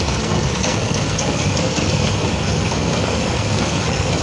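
Fishing boat's engine running steadily, under a constant patter of small clicks and splashes.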